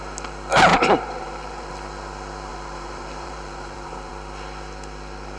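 One short word from a man about a second in, then only a steady electrical hum with no other sound.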